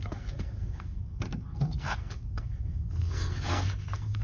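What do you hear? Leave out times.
Footsteps crunching on loose landscaping rocks, an irregular run of crunches.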